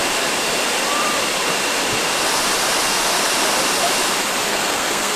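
Waterfall pouring into a rock pool: a steady rushing of water.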